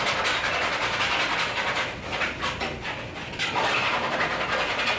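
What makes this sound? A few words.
painting on canvas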